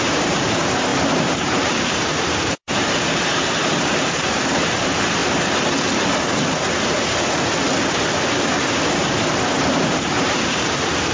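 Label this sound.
rain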